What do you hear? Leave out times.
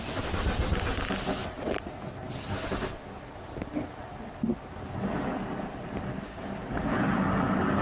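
Carpet extraction wand hissing as it sprays and sucks up water in repeated strokes.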